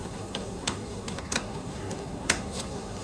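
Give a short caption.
A few faint clicks and taps from handling and plugging in the display panel of an opened UPS.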